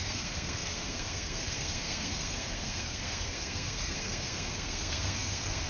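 Steady background hiss over a low hum, with no distinct events.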